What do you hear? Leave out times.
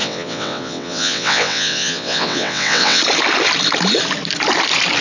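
A small bass splashing as it is reeled in and swung up onto the grassy bank, with scattered short knocks and rustling throughout.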